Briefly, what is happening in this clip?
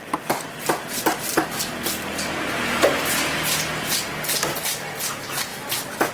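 A large cleaver chopping a red snapper into steaks on a wooden chopping block.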